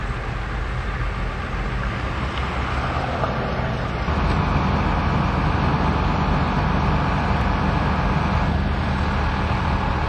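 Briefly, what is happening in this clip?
Vehicle engines running steadily with road and traffic noise, a low even rumble under a general hiss.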